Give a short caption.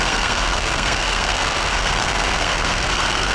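Helicopter turbines idling on a helideck with the rotor turning: a steady, loud running noise with a constant high whine over a deep rumble.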